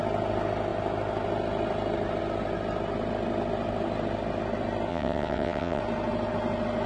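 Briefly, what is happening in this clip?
Aveling-Barford tandem road roller's diesel engine running steadily at an even speed, with a steady high note over the engine sound.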